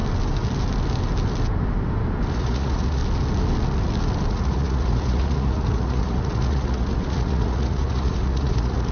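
Car driving on a wet road in the rain: a steady low rumble of road and engine noise with a hiss of tyres and rain above it.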